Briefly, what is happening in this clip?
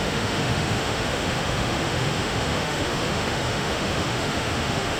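Steady rain falling during a thunderstorm.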